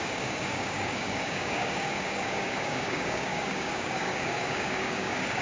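PVC coil mat production machine running: an even, steady mechanical noise with a few faint steady tones, unchanging throughout.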